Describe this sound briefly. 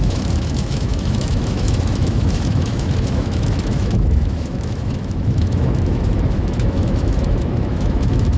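Car cabin noise while driving on a wet highway: a steady low rumble of engine and tyres, with a hiss of rain and tyre spray.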